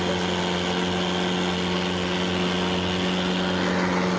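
Long-tail boat's engine running at a steady speed: a constant drone with an even hiss over it.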